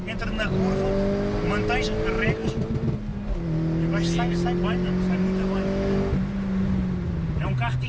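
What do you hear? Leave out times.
Opel Corsa OPC's 1.6 turbo four-cylinder engine heard from inside the cabin with its exhaust cut-out open, pulling through the gears.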